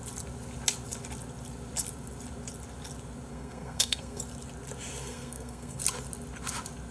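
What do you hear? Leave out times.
Close-up eating sounds: a person chewing boiled pork with chopsticks, with scattered short wet clicks and smacks through the whole stretch, over a steady low hum.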